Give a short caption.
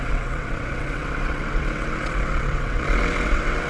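Quad bike engine running faintly at a steady cruising pace over a low rumble.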